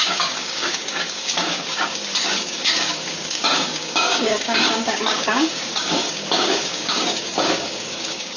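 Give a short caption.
Two eggs sizzling in hot oil as they are stirred and scraped around the pan into scrambled eggs, with frequent clicks and scrapes of the utensil against the pan.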